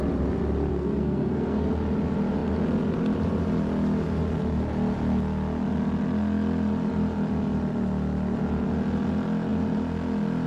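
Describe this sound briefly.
ATV engine running close by, its pitch rising and falling with the throttle as the quad works along a muddy trail.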